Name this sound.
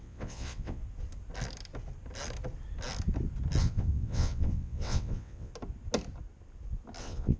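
ratchet wrench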